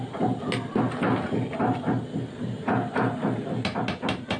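Metal spoon knocking and scraping against a large metal cooking pot of rice, with scattered clinks and a quick run of clinks in the last second.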